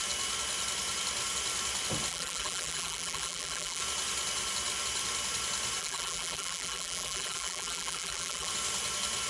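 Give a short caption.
Electric mixer running steadily at high speed (setting 7), whipping Swiss meringue toward stiff peaks, with a steady hum and whine.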